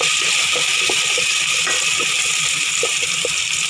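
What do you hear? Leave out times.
Garlic, onion and tomato sizzling in hot oil in a metal pot, with a steady hiss.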